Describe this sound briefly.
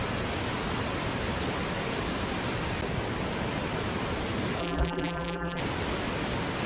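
Steady rush of flowing water.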